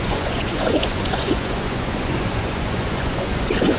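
Water splashing in a landing net as a small pike is handled and unhooked, in two short bursts, about a second in and again near the end, over a steady low background hiss.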